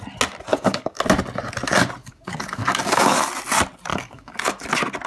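Cardboard blister-card backing of a die-cast toy car two-pack being torn by hand, with the clear plastic blister crackling and crinkling as it is pulled open. The rips and crackles come in irregular bursts with a few brief pauses.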